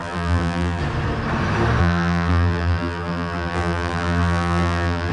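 Heavy multi-axle military truck's engine running as the vehicle drives past, the rumble swelling twice.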